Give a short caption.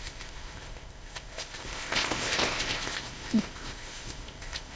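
Rustling of corn leaves and scuffling footsteps as people struggle among the corn plants.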